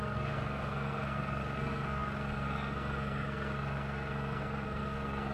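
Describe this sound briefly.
A boat's engine running under load, with a steady droning note.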